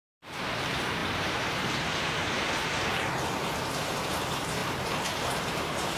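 Steady, even hiss of background noise, starting about half a second in.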